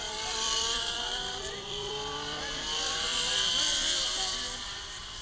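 Racing motorcycles running on the circuit, several engines rising in pitch as they accelerate, over a strong hiss. The sound swells about a second in and again, loudest, around four seconds.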